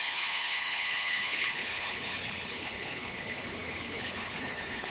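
Sound-equipped HO-scale model diesel locomotives running, their engine sound from the models' onboard speakers. Strong for the first second and a half, then dropping away as the locomotives move off.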